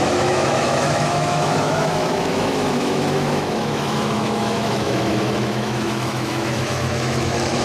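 Street stock race cars' engines running hard around the track, the engine notes rising and falling as the cars go through the turns.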